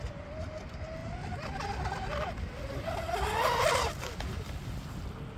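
High-pitched whine of an RC speedboat's twin brushless motors (Rocket 3670 1850kV) running at speed with surface props. The whine rises to its loudest as the boat passes close about three and a half seconds in, then falls away as it heads off.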